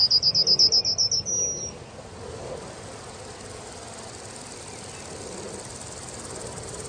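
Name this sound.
chipping sparrow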